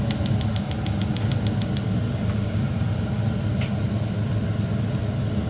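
Gas hob's spark igniter clicking rapidly, about seven clicks a second for under two seconds as the burner is lit, with one more click a little later, over a steady low hum.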